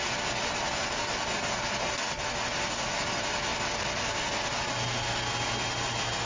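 Steady hiss with a single sharp click a little under two and a half seconds in, then, a little over four and a half seconds in, a steady low hum starts: a freezer's compressor motor kicking on, the cause of the device going off by itself.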